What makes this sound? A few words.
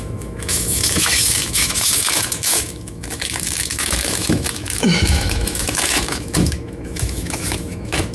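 foil wrapper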